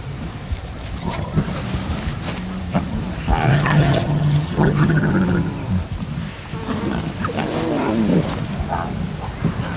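A lioness gives low growls and grunts while her young lion cubs give short, higher mewing calls, over a steady high-pitched trill.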